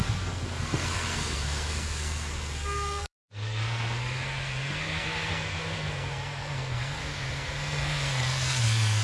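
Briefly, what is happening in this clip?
Off-road SUV engine pulling up a snow-covered track, its revs climbing and dropping again and again.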